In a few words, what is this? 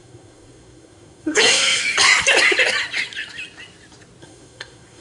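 laughter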